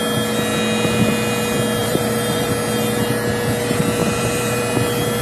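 Electric hair clippers running with a steady hum while cutting along the hairline.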